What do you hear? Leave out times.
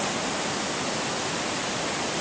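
Steady rush of whitewater pouring over a waterfall, loud and even.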